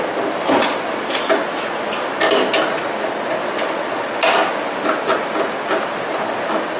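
Irregular small metallic clicks and taps of a Torx screwdriver backing small screws out of a TiVo Series 2's metal case, with one sharper tap about four seconds in.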